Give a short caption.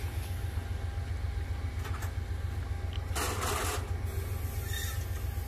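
Amtrak passenger train standing alongside the track.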